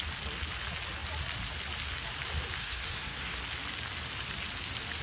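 Splash pad ground fountain jets spraying water that patters steadily onto wet concrete, a constant rain-like hiss.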